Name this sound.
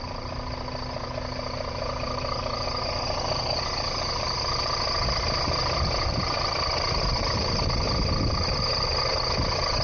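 truck engine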